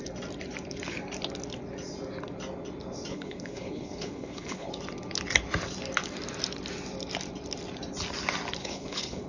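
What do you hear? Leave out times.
Vegetable fritters deep-frying in hot oil.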